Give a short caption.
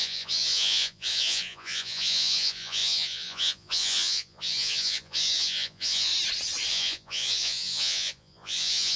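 Mongoose calling.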